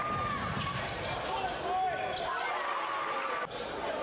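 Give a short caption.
Basketball being dribbled on a hardwood gym court during play, under a constant din of voices and shouts from players and spectators, echoing in a large gym.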